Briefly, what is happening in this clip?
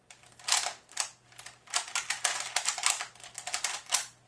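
Type A 3x3 speedcube being turned fast in a timed solve: rapid runs of plastic clicks and clacks from the layers turning, in bursts with short pauses between them.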